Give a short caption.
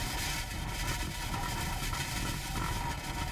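Hurricane-force wind buffeting the microphone.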